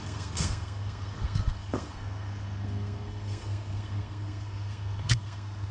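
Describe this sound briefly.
A steady low hum with a few short knocks and clicks scattered through it.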